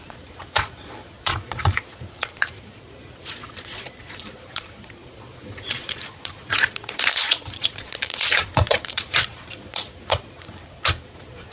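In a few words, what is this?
slime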